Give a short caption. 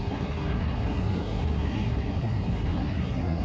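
Florida East Coast Railway intermodal freight train's double-stack container cars rolling past at steady speed, their wheels rumbling on the rails.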